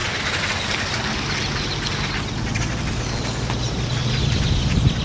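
A huge flock of birds roosting in a tree, many calling at once in a dense, continuous chatter, over a low steady hum.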